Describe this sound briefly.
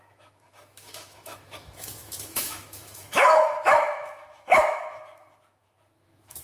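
Beagle barking again and again.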